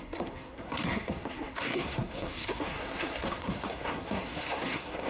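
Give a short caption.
Cardboard product box being opened and handled by hand.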